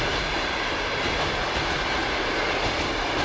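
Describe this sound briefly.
ЭП1М electric locomotive passing close with a heavy low rumble.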